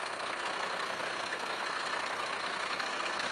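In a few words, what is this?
fire engine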